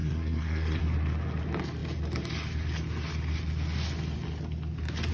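Large sponge squeezed and wrung out by rubber-gloved hands in a tub of sudsy water: squelching, dripping and splashing, with a few sharper squishes. A steady low hum runs underneath.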